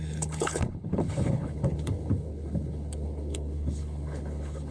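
A cluster of close knocks and rustling about a second in, the sound of the camera or things right beside it being handled. Under it runs a steady low hum.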